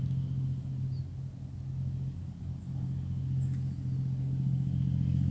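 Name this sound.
engine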